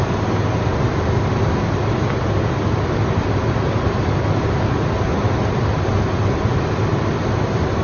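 Steady low background hum with an even hiss over it, unchanging throughout, with no distinct events.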